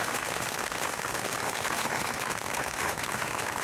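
Crowd applauding, many hands clapping steadily without a break.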